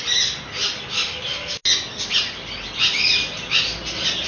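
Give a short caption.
A chorus of many aviary birds squawking and chattering without pause.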